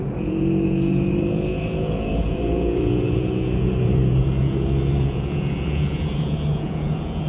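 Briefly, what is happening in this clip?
An engine running steadily with a low hum.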